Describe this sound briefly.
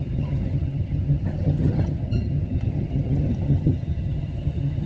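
Passenger train running at speed, heard from inside the carriage.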